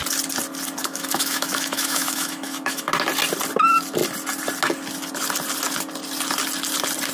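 A wooden spoon stirring and scraping thick brownie batter in a plastic mixing bowl, sped up, so it comes out as rapid clicking and clattering over a steady hum. There is a brief high chirp about three and a half seconds in.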